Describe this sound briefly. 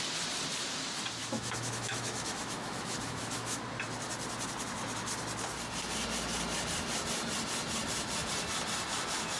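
Detailing brush scrubbing foamy all-purpose cleaner over the engine's plastic air box covers, a steady wet scrubbing.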